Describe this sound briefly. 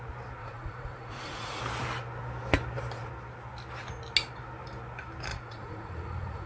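Desk handling sounds from hands moving a wooden box and a kraft-paper journal.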